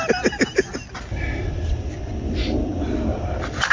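Men laughing briefly, then a quiet stretch of outdoor background, then near the end one sharp crack of a Suncoast slowpitch softball bat striking a pitched softball.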